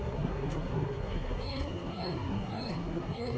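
A small bird chirping in the background: a series of short, high chirps about two a second, starting about one and a half seconds in, over steady room noise with a few faint clicks.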